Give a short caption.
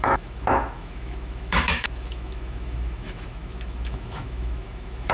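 Kitchen knife cutting on a bamboo cutting board.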